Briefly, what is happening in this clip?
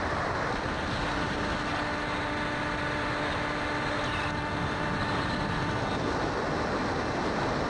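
Steady rush of wind and propeller noise picked up by a keychain camera riding on a flying RC plane.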